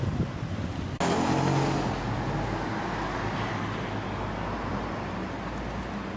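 Outdoor noise with wind on the microphone, cut off abruptly about a second in by a steady low engine hum and rushing water and wind noise of a canal boat under way.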